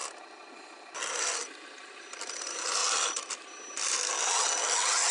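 Radio-controlled scale crawler truck with a Land Rover Defender 90 body climbing out of a muddy puddle: its electric motor and geared drivetrain whine and grind in bursts as the tyres work through the mud. The grinding grows louder and holds steady from about two-thirds of the way in.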